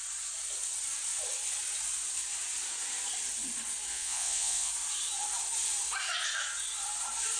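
Shower water running, a steady spraying hiss.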